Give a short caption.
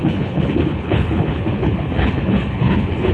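Passenger train running on the rails, heard from on board: a steady rumble with the wheels clattering over the rail joints.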